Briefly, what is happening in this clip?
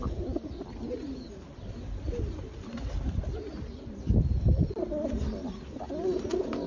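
Domestic fancy pigeons cooing, a run of wavering coos that come and go. Under them is a low, uneven rumble with a few soft knocks.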